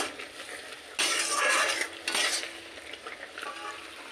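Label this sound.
frying pan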